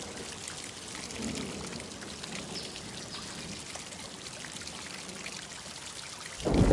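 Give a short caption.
Steady rain with four rolls of thunder.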